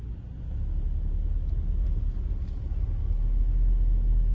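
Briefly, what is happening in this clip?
Low rumble of a car driving along a city street, heard from inside the cabin.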